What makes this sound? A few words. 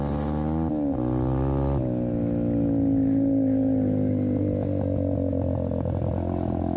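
dirt bike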